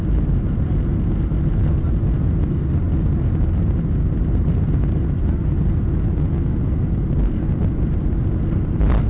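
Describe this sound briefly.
Inside the cabin of a Boeing 747-400 moving along the ground, there is a loud, steady low rumble.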